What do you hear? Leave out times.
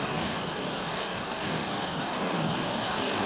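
Alexandra Falls, a large waterfall on the Hay River, pouring into its gorge: a steady, even rush of falling water.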